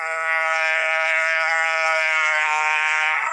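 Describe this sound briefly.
Aerobatic display plane trailing smoke, flying overhead.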